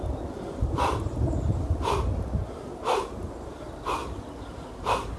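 A man's sharp, forceful exhales during behind-the-neck overhead presses, one with each repetition, six in a row about a second apart.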